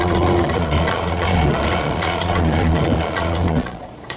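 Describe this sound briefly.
VFD-driven electric motor of an old bench lathe running slowly through its V-belt drive: a steady low hum with a light, regular ticking. The motor vibration grows more pronounced as the speed comes down.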